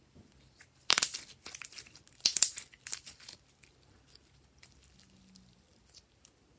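Glossy slime being squeezed and folded by hand, crackling and popping with trapped air in two loud bursts about one and two and a half seconds in, then only faint scattered pops.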